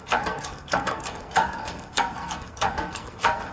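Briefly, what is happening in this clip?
Shop press being pumped by hand as it drives a wheel bearing race into a truck hub.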